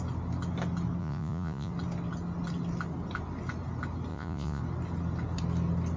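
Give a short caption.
Chickens pecking at the ground and feed: many short, irregular sharp ticks, over a steady low hum.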